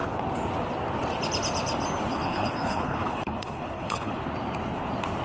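Steady outdoor background noise, with a bird chirping a quick run of high notes about a second in. Two sharp clicks come a little past the middle as the box is handled and opened, the second the loudest sound.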